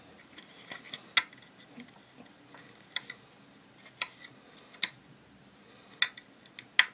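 Sharp metallic clicks and clinks, scattered irregularly, from steel parts of a Type 97 rifle being handled while a spring-loaded captive pin is pushed in and worked out. The loudest clicks come in a quick cluster near the end.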